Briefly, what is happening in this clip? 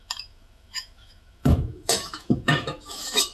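A spoon scraping food out of a ceramic bowl into a stainless steel saucepan.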